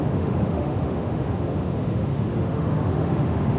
On the sand, St Ninian's Isle, Shetland, UK - The wind blowing over a beer bottle buried in the sand
After a lovely walk around the headland trying to photograph and record sheep, myself, Kait and Lisa had a picnic. One feature of this picnic was some tasty Shetland ale, and carrying the empty glass beer bottle back across the island, I was delighted by the sound of the wind playing over the top of it, and the flute-like tones that emanated. When we got down to the beach, I searched for a spot in the sand where the bottle might catch the wind in a similar way, and - once I found such a spot - buried it there. I popped my EDIROL R-09 with furry Rycote cover down in the sand beside it, and left everything there to sing while I went to record the sand and the water by the shoreline. When I listened back to the recording, I discovered that a small fly had taken an interest in the set up, and so what you can hear in this recording are the waves bearing down on the beach, the wind blowing across the emptied beer bottle, and the tiny insect buzzing around near the microphones.